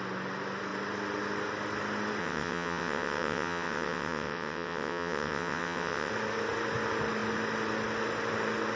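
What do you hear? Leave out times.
Restored 1918 Emerson desk fan running: a steady electric motor hum with the rush of air from the blades.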